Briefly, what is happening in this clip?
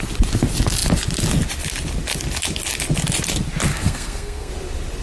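A clothes label and spare button crinkling and clicking as a cat plays with them, in irregular runs of small crackles.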